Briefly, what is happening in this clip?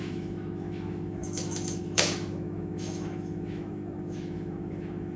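Scattered sharp taps and clicks from cats playing with a feather wand toy on a wooden floor.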